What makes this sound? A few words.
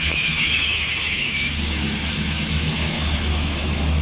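motor hum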